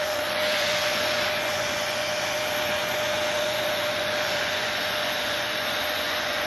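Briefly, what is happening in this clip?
Delta ULV cold fogger running steadily as it sprays disinfectant mist: its motor-driven blower gives a loud, even rush of air with a steady tone through it.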